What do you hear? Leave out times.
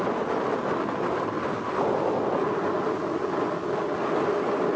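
Stormy sea surf breaking and washing up a sandy beach, with strong wind buffeting the microphone; a steady, unbroken rushing noise.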